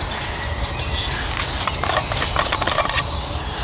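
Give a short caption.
Birds chirping in woodland.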